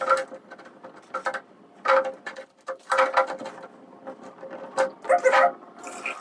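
Rustling and crinkling of a piece of fabric being handled and stretched over a glass jar's mouth to make a filter, in short irregular bursts.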